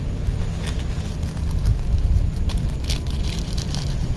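Hands rubbing and flexing a small jute burlap pouch, giving soft scattered rustles and scratches of the coarse fabric, busiest about three seconds in, over a low steady rumble.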